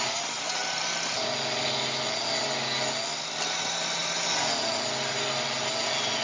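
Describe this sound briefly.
Table saw running and ripping thin wooden strips along the fence. The motor's whine sags and recovers several times as the wood feeds through the blade under load.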